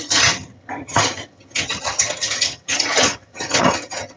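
Hockey trading cards being handled and shuffled: a run of about six short papery rustles and slides, one after another.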